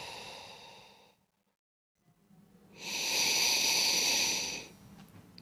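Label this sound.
breathing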